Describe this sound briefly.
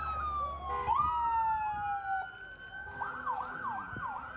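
Sirens of passing emergency vehicles, an ambulance and a fire truck, several at once and overlapping. They cycle between slow rising-and-falling wails and fast yelping warbles.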